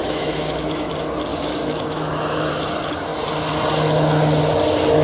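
Turboprop-converted Douglas DC-3 (DC-3T) on its takeoff roll at takeoff power: a steady propeller drone with a low hum and higher tones above it, growing louder over the second half as the aircraft comes closer.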